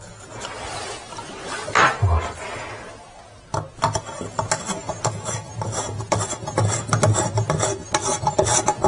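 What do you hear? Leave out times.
Chrome bathtub drain flange being twisted by hand in the drain opening, metal scraping and rubbing against the drain.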